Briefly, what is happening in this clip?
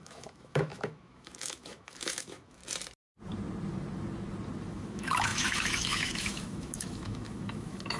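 Hands squeezing and kneading slime.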